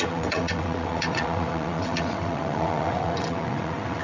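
A metal wrench clinking and knocking a few times against machine parts as it is worked onto a bolt in a cramped engine bay, the clicks sparse and irregular in the first half and fewer after, over a steady low hum.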